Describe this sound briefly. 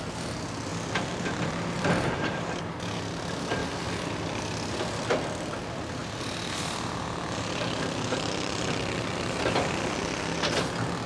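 Kobelco SK350 excavator's diesel engine running steadily under load as it digs, with occasional metallic clanks.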